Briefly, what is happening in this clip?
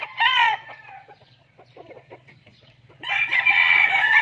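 Several roosters crowing over one another, one call overlapping the next almost without a break.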